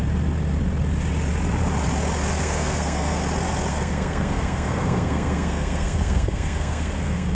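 Steady low rumble of a car driving on a wet road, heard inside the cabin: engine and tyre noise with a faint hiss above it.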